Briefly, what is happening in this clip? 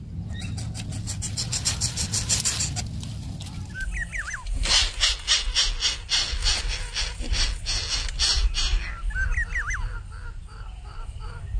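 Greater coucal chicks begging in the nest with fast, rhythmic rasping calls as the adult feeds them, in two long runs. Short curling chirps are heard now and then, over a low rumble.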